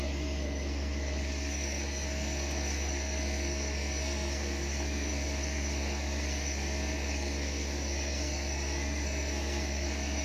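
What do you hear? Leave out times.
Heavy diesel engine of the crane lifting the precast concrete chamber, running at a steady speed as a constant low drone.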